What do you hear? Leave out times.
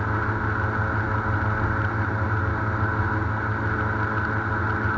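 Airboat's engine and air propeller running steadily at cruising speed: a loud, unbroken drone with no change in pitch.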